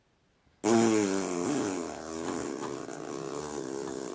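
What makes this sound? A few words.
raspberry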